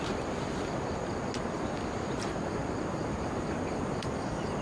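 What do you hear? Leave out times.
Steady outdoor background hiss with a few sharp single clicks from a Kastking Royale Legend II baitcasting reel as a lure is cast and the reel is engaged for the retrieve.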